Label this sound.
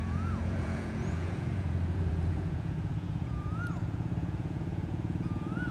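engine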